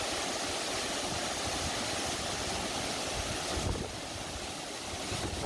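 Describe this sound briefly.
Tall waterfall, about 50 m high, falling onto rocks and into a pool: steady, dense rushing of water.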